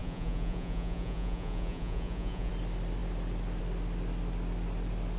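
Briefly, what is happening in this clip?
Electric fan running: a steady rush of air with a low electric motor hum.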